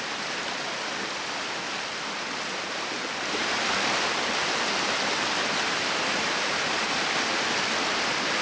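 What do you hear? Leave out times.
River rapids rushing over boulders: a continuous hiss of white water.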